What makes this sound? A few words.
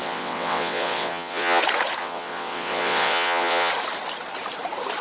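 waves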